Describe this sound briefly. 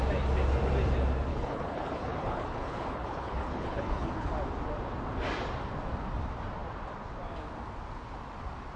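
Motor traffic passing on a city road, with low wind rumble on the microphone of a moving bicycle.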